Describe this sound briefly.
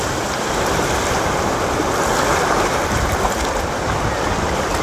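Sea waves breaking and washing over a rocky shore in a steady surf.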